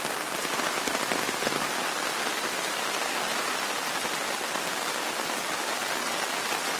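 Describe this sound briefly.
Steady rushing hiss of water with fine crackling patter throughout.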